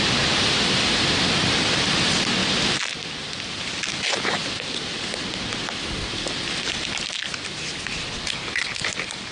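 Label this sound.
duct tape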